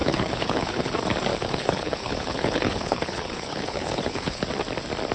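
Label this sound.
rain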